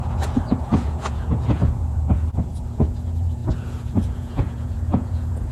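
Cloth wiping and rubbing along a car's window trim: irregular soft knocks and light ticks over a low steady hum.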